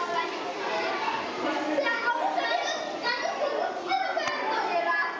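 Many children's voices talking and calling out over one another in a steady chatter, with a single sharp click about four seconds in.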